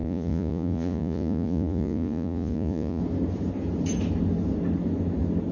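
A whiteboard being wiped clean with a cloth duster: soft rubbing strokes, with one brief sharp scrape about three and a half seconds in, over a steady low room hum.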